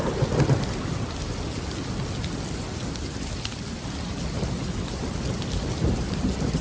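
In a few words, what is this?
thunderstorm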